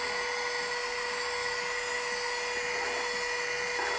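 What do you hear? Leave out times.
Agaro HVC1081 cordless handheld car vacuum cleaner switching on.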